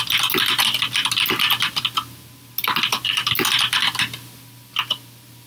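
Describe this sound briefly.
Typing on a computer keyboard.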